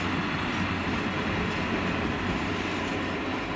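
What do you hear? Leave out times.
Freight train of covered wagons rolling past close by, its wheels clattering over rail joints.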